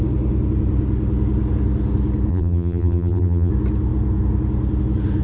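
Steady low engine drone, an idling motor running evenly without revving, with a faint steady high whine above it.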